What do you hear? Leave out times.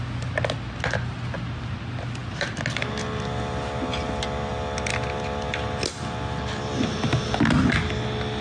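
Plastic clicks and knocks as AA batteries are fitted into a Konquest KBP-2704A blood pressure monitor and the unit and cuff are handled, over a steady low hum.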